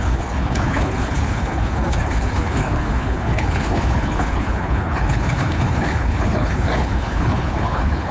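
Steady low rumble and hiss of riding on a small boat under way across a lake: motor and wind noise with no breaks.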